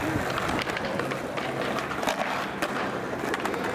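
Skateboards rolling over a paved stone-tile plaza: a steady wheel rumble dotted with frequent sharp clicks.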